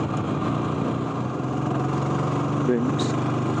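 Motorcycle engine running steadily at cruising speed on the open road, a constant even hum.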